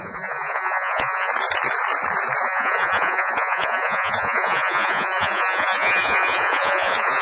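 Studio audience applauding steadily at the end of a sung performance, many hands clapping together.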